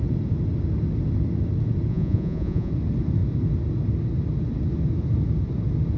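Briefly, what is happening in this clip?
Cabin noise of a Boeing 737-800 descending on approach to land: a steady low rumble from inside the cabin, unchanging throughout.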